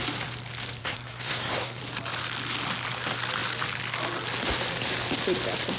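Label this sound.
plastic bag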